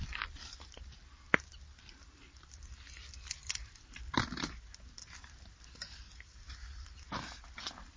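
Dry twigs and leaf litter crackling and snapping as a small wood fire is fed and tended, with one sharp snap about one and a half seconds in and short rustles about halfway and near the end.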